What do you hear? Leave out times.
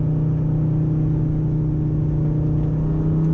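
Dodge Viper V10 engine driven hard on a race track.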